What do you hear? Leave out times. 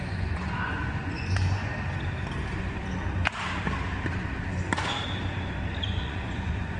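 Badminton rackets striking a shuttlecock during a rally: three sharp hits.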